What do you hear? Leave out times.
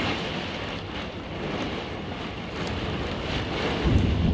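Heavy wind-driven rain of a severe thunderstorm beating on a camper's walls and window, heard from inside, swelling and easing with the gusts.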